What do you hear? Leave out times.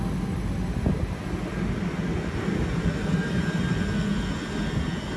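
Great Northern Class 387 Electrostar electric multiple unit moving along the platform: a steady low hum and rumble of its motors and wheels.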